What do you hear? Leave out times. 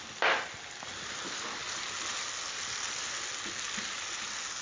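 Pasta with tomatoes and capers sizzling steadily in butter and oil in a hot frying pan while it is tossed with a wooden spatula.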